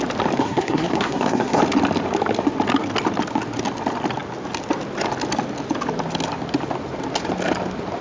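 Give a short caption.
Small plastic tricycle wheels rattling and clicking as they roll over block paving.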